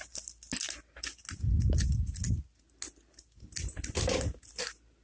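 Hands handling and fitting together the parts of a small broken wireless microphone unit: scattered small clicks and scrapes, with a low rubbing rumble about one and a half seconds in.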